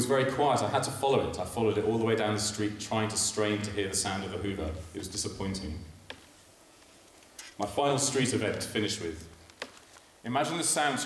UCL, Garraun, Co. Clare, Ireland - Talking about Roads at the Urban Soundscapes & Critical Citizenship conference, March 2014
You can hear all the banter and talking and setting up at the start, but at about 6 minutes in, there is the joint presentation given by myself and Paul Whitty at the Urban Soundscapes & Critical Citizenship conference, March 2014; we are talking about listening to the street, and how it relates to different sonic practices. Many sounds discussed in the presentation are elsewhere on aporee...